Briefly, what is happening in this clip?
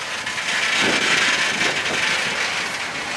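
New Zealand Railways Ja-class 4-8-2 steam locomotive 1275 rolling slowly past, with steady steam hissing and the wheels clunking over rail joints.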